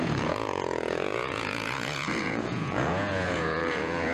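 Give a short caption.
Motocross bike engines revving hard on the track, the pitch repeatedly rising and falling as the riders open and close the throttle.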